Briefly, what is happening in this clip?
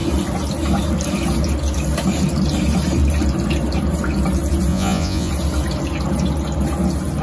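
Bathroom sink faucet running, its stream splashing over hands being rinsed of soap into the basin, with a steady hiss.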